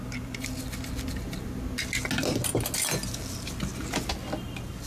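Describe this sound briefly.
Light clicks and clatter of small plastic mouse parts being handled with metal tweezers at the scroll-wheel assembly.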